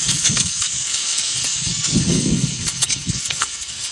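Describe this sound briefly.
Chicken pieces sizzling on a Blackstone flat-top steel griddle while a metal spatula scrapes and taps across the griddle, turning them.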